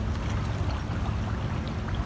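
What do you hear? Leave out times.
Steady wind rumbling on the microphone, with a faint steady hum underneath.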